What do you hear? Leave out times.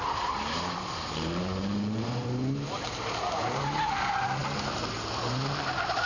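Lotus Seven-style kit car drifting.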